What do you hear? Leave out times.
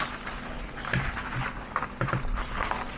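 Baking paper rustling and crinkling as it is pressed into a metal baking tray and trimmed with scissors.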